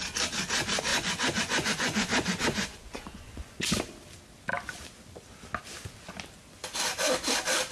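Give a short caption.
Hand saw cutting wood in quick back-and-forth strokes, in four bouts with short pauses between them. A few sharp knocks fall in the pauses.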